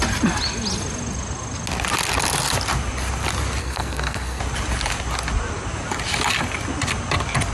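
Handling noises: a burst of rustling about two seconds in, then scattered light clicks and knocks.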